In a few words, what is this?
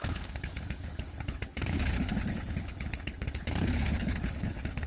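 motorcycle engine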